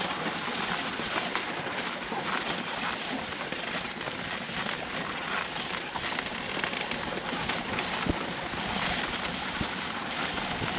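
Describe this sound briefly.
Dog sled moving over snow: a steady scraping hiss from the runners, with scattered small knocks and crunches.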